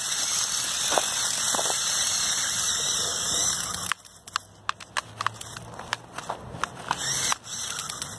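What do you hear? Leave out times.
Two Lego buggy motors on an RC snowmobile, whining high as they drive the tracks through planetary hubs. The whine holds mostly steady.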